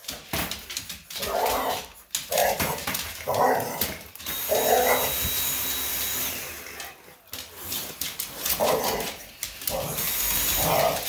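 English bulldog barking at a running cordless stick vacuum: about four short barks between one and five seconds in, then two more near the end. Under them the vacuum motor gives a steady high whine and hiss, strongest from about four seconds in.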